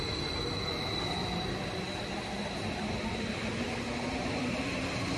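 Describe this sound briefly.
Stadler FLIRT electric multiple unit passing close by.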